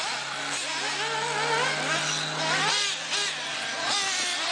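Several 1/8-scale nitro RC buggies running the track, their small glow engines revving up and down at high pitch in overlapping waves as the cars accelerate and brake through the corners.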